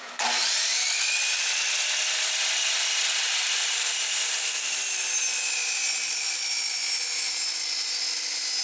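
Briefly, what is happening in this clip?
A Chicago Electric compound miter saw starts suddenly and cuts through a wide pine board, its motor note sagging under load.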